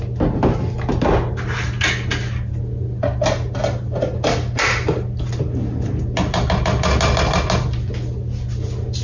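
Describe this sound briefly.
A spoon clinking and knocking against a cooking pot as butter is scooped in and the pot is stirred, in scattered sharp taps, over a low steady hum.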